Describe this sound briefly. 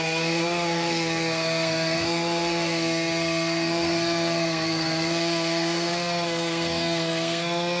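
Chainsaw on a Logosol F2 chainsaw mill running under load, ripping lengthwise through a log: a loud, steady drone, its pitch dipping slightly now and then.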